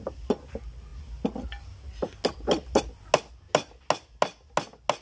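A bolo knife knocking on oyster shells on a wooden chopping board to crack them open: a few scattered knocks at first, then a steady run of about three sharp knocks a second.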